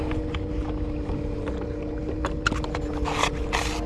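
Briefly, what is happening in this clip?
Water lapping at a kayak with wind on the microphone, over a steady two-note hum, and scattered clicks and knocks of fishing gear being handled while a fish is played.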